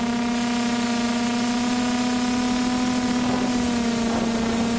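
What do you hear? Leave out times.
Multirotor drone's motors and propellers humming steadily at one pitch with a buzzy stack of overtones.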